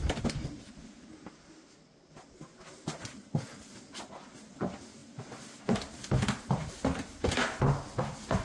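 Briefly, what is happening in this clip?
Footsteps through a room.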